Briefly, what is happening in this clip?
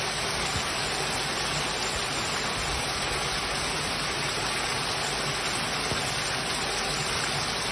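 Heavy rain pouring down: a steady, dense hiss.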